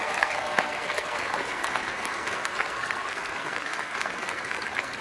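Large crowd applauding in an arena, strongest at first and slowly dying down.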